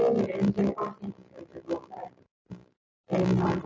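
A person talking in short phrases, with a pause about two and a half seconds in.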